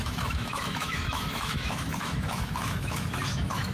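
Horse's hooves clip-clopping at an even pace on a paved street as it pulls a kalesa carriage, over a steady low rumble.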